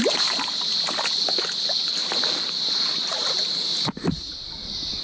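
A hooked trout splashing and thrashing in shallow stream water close by, small wet splashes coming on and off, over a steady high-pitched insect drone. A single sharp knock sounds about four seconds in.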